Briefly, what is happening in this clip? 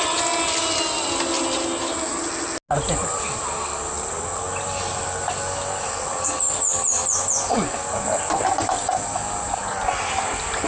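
Insects shrilling steadily in one high, unchanging tone.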